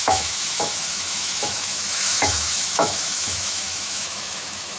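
Chopped onions and tomatoes sizzling in oil in a speckled nonstick kadai as a wooden spatula stirs them. The spatula scrapes and knocks against the pan about six times over the steady hiss of the frying.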